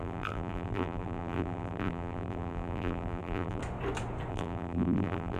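Tortilla chips crunching as they are eaten, with the crinkle of the plastic chip bag: a few faint, scattered crackles and clicks.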